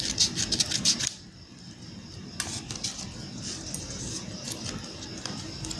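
Scissors cutting through folded paper, a quick run of crunching snips that stops abruptly about a second in. After a short lull, quieter rustling and creasing as the paper is folded by hand.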